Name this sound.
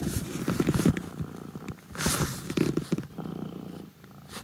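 cat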